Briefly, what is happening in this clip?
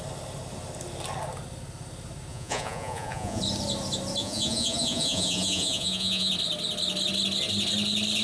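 Engine idling.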